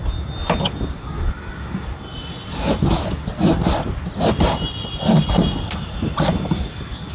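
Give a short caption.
Kitchen knife cutting a beetroot on a plastic cutting board: irregular knocks of the blade against the board as the beet is sliced into chunks.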